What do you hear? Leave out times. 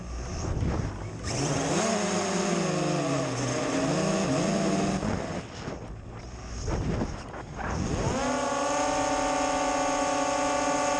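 MJX Bugs 3 quadcopter's brushless motors and propellers whining as heard from a camera on the drone, with wind rushing over the microphone.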